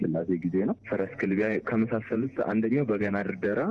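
A man speaking in Amharic, continuous narration with no other sound standing out.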